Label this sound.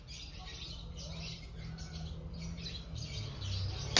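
airgun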